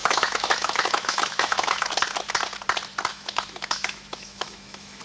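A small group clapping, the claps thinning out and stopping about four and a half seconds in.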